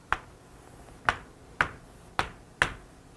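Chalk drawing lines on a chalkboard: five sharp taps as the chalk strikes the board, with faint scraping between them.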